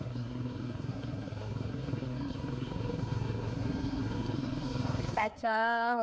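Small motorcycle engine running steadily as the bike rides closer, its sound slowly growing louder. Near the end a voice begins speaking.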